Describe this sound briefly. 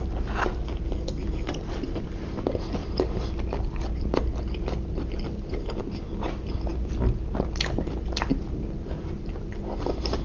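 A person chewing a mouthful of chicken bacon club sub sandwich with the mouth closed: faint, scattered soft crunches and mouth clicks.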